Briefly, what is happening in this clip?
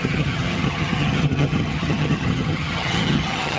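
The 4.6-litre V8 of a 2007 Ford Crown Victoria Police Interceptor idling steadily, heard from outside the car.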